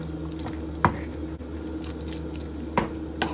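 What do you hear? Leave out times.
A spatula stirring grated mozzarella into penne in a thick, creamy sauce in a nonstick frying pan.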